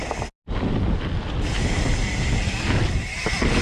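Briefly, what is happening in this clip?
Wind rushing over the microphone of a camera on a moving mountain bike, with the tyres running over a dirt trail and the bike rattling and clicking over bumps.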